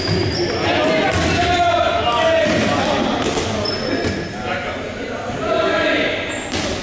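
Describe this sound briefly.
Dodgeballs thudding and bouncing on a hardwood gym floor, many sharp impacts across the stretch, echoing in a large gym, with players' voices calling out throughout.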